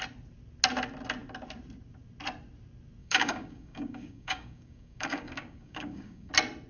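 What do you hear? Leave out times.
Drum key turning the tension rods of a Pearl 12-inch tom one full turn at a time, heard as a string of irregular metal clicks and ticks. Some clicks carry a short low ring from the drum as the head is brought up to even tension.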